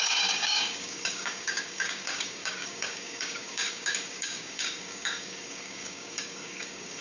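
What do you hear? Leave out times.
Minced garlic sizzling in hot oil in a skillet.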